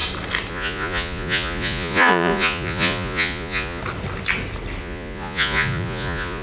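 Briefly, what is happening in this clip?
Close-miked eating of spicy seafood, octopus and prawns: chewing and biting, with many short sharp wet clicks and smacks.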